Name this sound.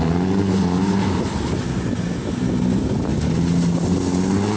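car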